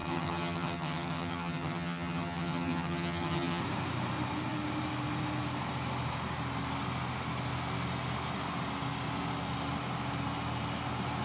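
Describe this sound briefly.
Krone Big X 770 self-propelled forage harvester chopping silage maize, with a tractor pulling the trailer alongside: a steady machine drone with a wavering hum, growing slightly louder as the machines draw nearer.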